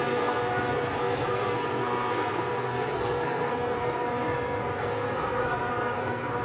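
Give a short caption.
Passenger train rolling past at close range: a steady rumble of wheels on rail with a steady whine held over it.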